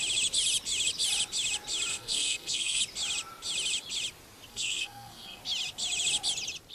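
Eastern bluebird fledgling giving begging calls: short, raspy, warbling high notes repeated about two to three times a second, spacing out after the middle and stopping just before the end.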